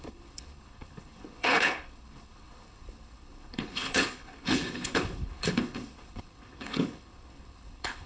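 Handling knocks and clicks from a cauldron-shaped lamp and its lid: one sharp knock about one and a half seconds in, then a run of knocks and scrapes as the lid is lifted off and set down on the table.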